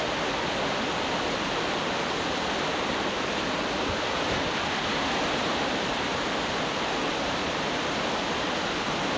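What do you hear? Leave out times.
Waterfall running at high flow: a steady, dense rush of water pouring over the falls.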